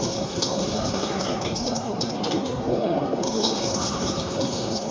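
Dried red chillies sizzling in hot oil in a kadai: a steady sizzle with scattered sharp crackles.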